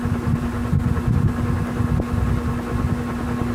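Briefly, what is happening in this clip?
Dayton 4C854 (Leading Edge Hi-Tech II) 56-inch commercial ceiling fan running, its motor giving a steady electrical hum with fainter higher whine tones.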